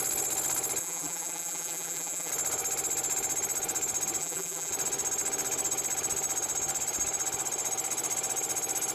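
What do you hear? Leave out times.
Milling machine's cutter face-milling the cast-iron flange of a turbo housing. It is surfacing a warped flange.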